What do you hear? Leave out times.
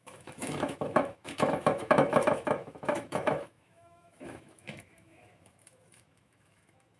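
Dry crackling and rustling as crisp baked pudding cups are handled and picked off a paper napkin. A sharp click comes first.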